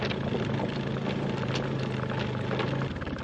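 Off-road vehicle engine running at a steady pitch under frequent clicks and rattles; the engine note drops away about three seconds in.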